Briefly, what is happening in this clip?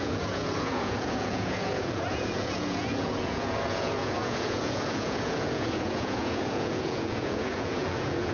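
Several 602 crate dirt late model V8 engines running around a dirt oval, their pitch rising and falling as cars pass and swell under throttle on and off the corners.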